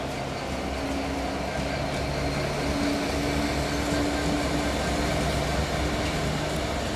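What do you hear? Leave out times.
GB Railfreight Class 66 diesel locomotive, with an EMD two-stroke V12 engine, passing under power with a train of hopper wagons.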